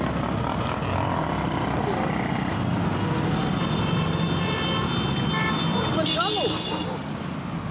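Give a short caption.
Steady low rumble of a motor vehicle's engine running.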